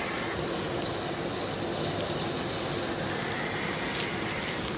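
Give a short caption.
Water from an open garden hose splashing steadily onto grass, over a constant high buzz of insects.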